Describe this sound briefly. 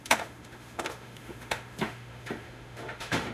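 Irregular knocks and footsteps of people hurrying indoors.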